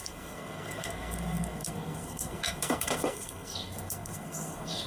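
Light metallic clicks and clinks of R380 gearbox parts being handled as a needle bearing and gear are worked off the mainshaft, with a quick run of sharp ringing clinks about three seconds in.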